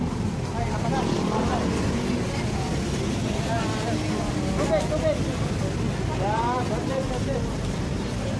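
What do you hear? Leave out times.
Several people talking over a steady rumble of street traffic.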